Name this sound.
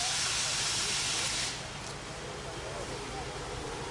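steam locomotive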